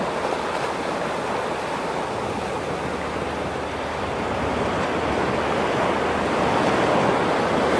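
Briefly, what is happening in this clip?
Ocean surf breaking on a rocky shore: a continuous wash of waves that slowly swells and ebbs.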